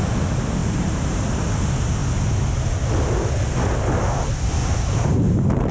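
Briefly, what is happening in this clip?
Wind rushing hard over the helmet camera's microphone in wingsuit freefall.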